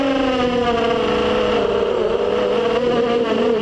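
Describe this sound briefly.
FPV racing quadcopter's brushless motors and propellers whining, the pitch rising and falling continually with the throttle.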